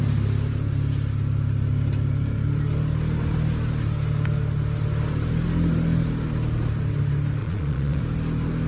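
A vehicle's engine running steadily as it drives along a wet dirt track, heard from on board. The sound cuts off suddenly near the end.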